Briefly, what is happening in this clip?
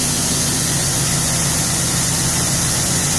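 Pressure washer running steadily: a motor-driven pump under the loud hiss of a high-pressure water jet spraying vinyl siding.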